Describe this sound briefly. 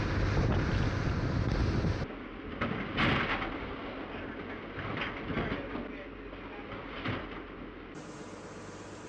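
Fish tug engine running on open water, mixed with wind and water noise.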